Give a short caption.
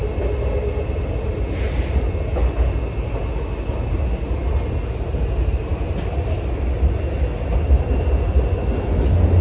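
MTR Kwun Tong Line C-train heard from inside the carriage while running: a steady low rumble of wheels on rail.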